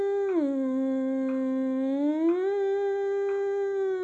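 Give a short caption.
A woman humming one long unbroken sliding scale with her lips closed.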